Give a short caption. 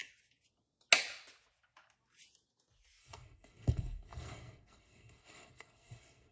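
Hard plastic clicks and rattles from handling a Brother RJ4030Ai mobile receipt printer.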